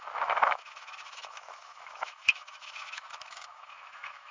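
A short scraping rustle about half a second in, then one sharp click a little later, from handling a foam paint roller.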